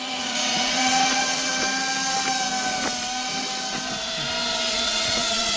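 Cinewhoop FPV quadcopter's electric motors and ducted propellers whining steadily as it hovers, the pitch wavering slightly with small throttle changes. The sound fades in at the start, and there is a short click near the end.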